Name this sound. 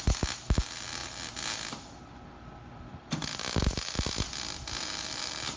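MIG welder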